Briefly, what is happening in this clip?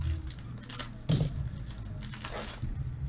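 Foil wrapper of a Topps Chrome baseball card pack crinkling as it is handled and opened, in a few short crackles.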